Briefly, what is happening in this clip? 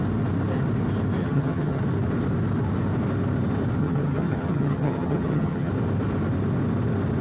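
Steady, low cabin noise of an airliner in flight: the drone of its engines and air rushing past the fuselage, heard from inside the cabin.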